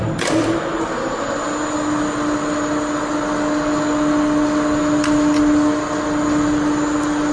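Two sharp clicks of contactors pulling in inside an elevator controller, then the elevator's hoist motor and drive run with a steady hum holding one pitch as the car travels.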